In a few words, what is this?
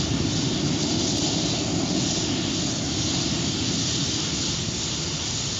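rocket engine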